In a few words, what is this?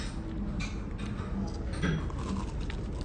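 crunching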